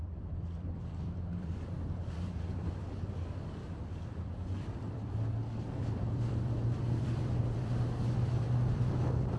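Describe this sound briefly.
A motorboat engine runs with a steady low hum under wind on the microphone and rushing water.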